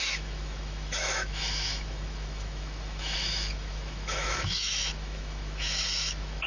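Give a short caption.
Barn owl owlets' begging calls.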